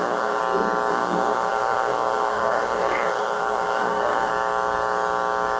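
Steady electrical buzz, a mains hum in the sound system, holding one unchanging pitch with a stack of overtones.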